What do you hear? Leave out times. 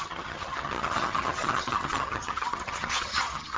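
Small dogs' claws clicking and pattering on a hard floor as they trot about, in many quick, irregular taps.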